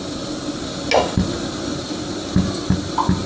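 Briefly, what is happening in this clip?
Thick coconut-paste curry bubbling in a clay pot.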